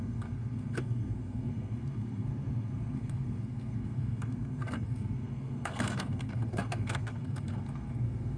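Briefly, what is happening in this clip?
Irregular plastic clicks and taps from a Road Rippers toy fire truck being handled and its light-and-sound button pressed, over a steady low hum. The truck's sound unit gives nothing: only its lights work.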